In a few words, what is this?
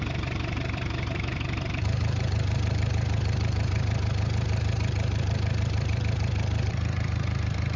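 diesel engine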